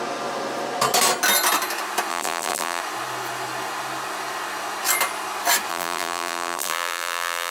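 Steel square tubing and metal parts clinking and knocking against a steel welding table as pieces are set in place: a quick cluster of clanks about a second in, the loudest, then a few single knocks spaced out after it.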